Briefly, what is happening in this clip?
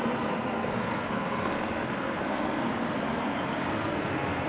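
Semi-truck's diesel engine and road noise: a steady, loud drone while driving.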